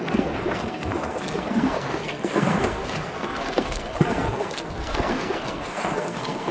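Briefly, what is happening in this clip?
Moving river water rushing and splashing: a steady wash with many small, irregular splashes.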